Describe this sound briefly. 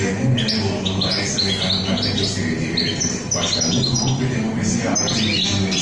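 European goldfinch singing: a fast, unbroken run of twittering chirps and gliding notes.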